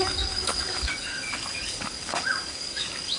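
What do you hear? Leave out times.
Forest ambience: a steady high insect drone with birds chirping in short rising notes, and a few sharp knocks and snaps.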